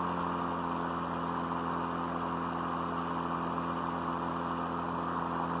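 Ryobi 40-volt battery lawn mower's electric motor and blade running steadily at full speed, a steady hum with a rush of air, with a click near the end. It runs without cutting out, with its faulty safety switch bypassed by a metal jumper.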